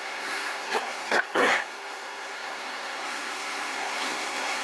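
River Lyn rushing steadily over boulders in its rocky bed. A few short, louder sounds break in about one to two seconds in.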